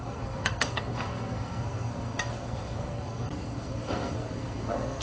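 Kitchenware clinking lightly, a handful of short sharp clinks, over a steady low hum.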